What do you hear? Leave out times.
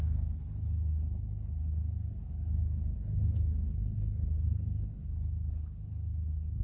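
Low, steady rumble of a running engine, with a regular throb that swings between two low pitches.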